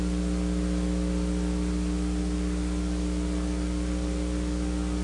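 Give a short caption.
Steady electrical mains hum: a low drone of several even tones over a soft hiss, unchanging, as on a blank stretch of video tape with no programme sound.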